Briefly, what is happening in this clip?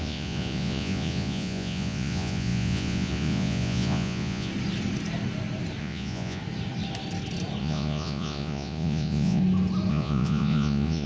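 Small birds chirping over and over.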